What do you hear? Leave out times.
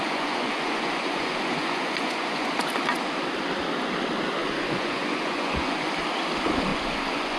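Steady rushing of a river flowing close by, with scattered short sharp clicks over it.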